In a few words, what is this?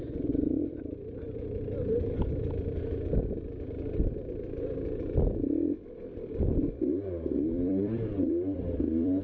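dirt bike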